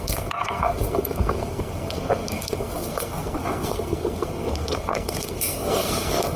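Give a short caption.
Close-miked chewing of a mouthful of soft cream-filled sponge cake: wet, sticky mouth and lip sounds. A few sharp clicks stand out.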